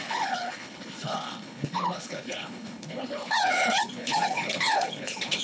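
Chihuahua–Maltese mix puppies whining: several short, falling whimpers, then a longer, louder whine about three and a half seconds in, followed by more falling whimpers.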